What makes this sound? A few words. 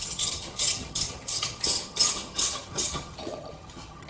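ratchet wrench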